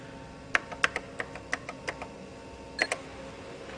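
Typing on a computer keyboard: a quick run of about a dozen key clicks, then two louder clicks close together about three seconds in, over a faint steady hum.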